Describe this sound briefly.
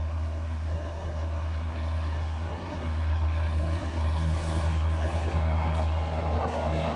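A pair of EMD SD40-2 diesel-electric locomotives, running light with their 16-cylinder two-stroke engines, approaches and passes.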